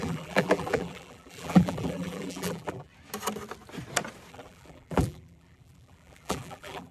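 A cardboard shipping box and its packaging being handled and shifted on a table: a run of knocks and thumps with scraping and rustling, the loudest thump about one and a half seconds in.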